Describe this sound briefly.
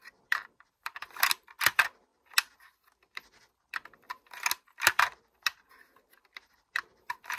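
The bolt of a LEGO-brick Kar98k replica being worked again and again.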